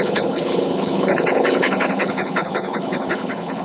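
Samoyed panting in quick, even breaths.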